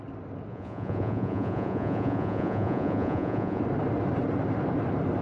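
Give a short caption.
TAM tank running with a steady mechanical rumble that swells and eases several times.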